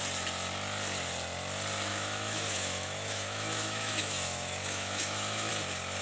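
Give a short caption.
Chinese-made Honda-type four-stroke backpack brush cutter running under throttle while its cutting head slashes through tall grass and weeds. The engine note wavers up and down as the load and throttle change.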